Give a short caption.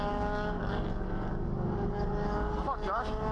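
C5 Corvette's 5.7-litre V8 heard from inside the cabin while lapping a track, revs climbing under acceleration and falling away on lifts and braking, over and over.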